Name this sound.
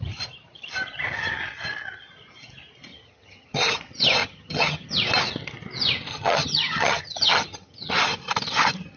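knife scraping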